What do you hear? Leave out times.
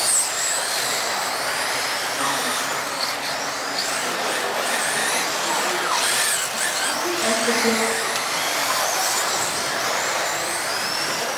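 A pack of electric radio-controlled off-road cars racing. Their motors give many overlapping high whines that rise and fall in pitch as they speed up and brake, over a steady hiss.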